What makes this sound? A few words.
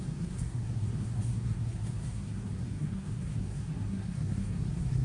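vehicle engine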